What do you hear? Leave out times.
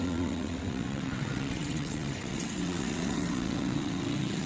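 A motor vehicle's engine running nearby.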